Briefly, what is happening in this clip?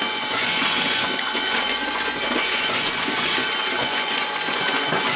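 LAB500 automatic labelling machine running, its feeder and conveyor belt giving a steady whir with fixed tones.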